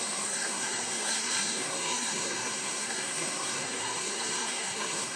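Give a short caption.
Hot air rework station blowing a steady hiss of hot air from its nozzle onto a laptop motherboard chip, drying off the water used to wash away liquid damage.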